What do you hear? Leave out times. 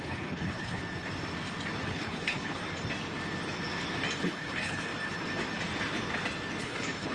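Freight train cars rolling steadily past at close range, their wheels clicking over the rail joints. Now and then the wheels give a thin, high squeal.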